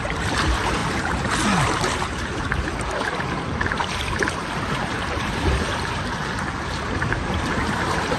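Swimming-pool water sloshing and splashing close to the microphone as people wade waist-deep: a steady rushing noise with small splashes scattered through it.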